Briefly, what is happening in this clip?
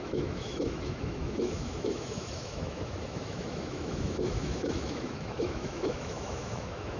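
Mark 3 coaches of an InterCity 125 HST rolling slowly past, the wheels clicking over a rail joint in close pairs, one pair for each bogie.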